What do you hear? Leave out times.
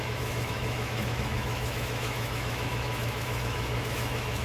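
A few metal clinks and knocks.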